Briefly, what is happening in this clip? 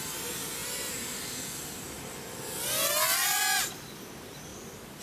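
Micro FPV quadcopter's DYS 1104 brushless motors spinning Gemfan 3025 props: a high whine that climbs and falls in pitch with the throttle.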